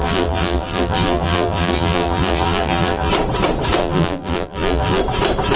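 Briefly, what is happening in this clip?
Power hammer pounding red-hot leaf spring steel on the anvil in a fast, steady run of blows, drawing out a meat cleaver blank.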